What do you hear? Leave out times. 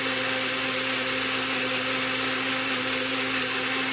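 Electric blender with a small container running at a steady speed, blending an almond-milk smoothie with no ice.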